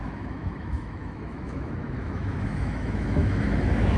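Road traffic: a steady rumble of passing vehicles, growing louder through the second half as a vehicle approaches.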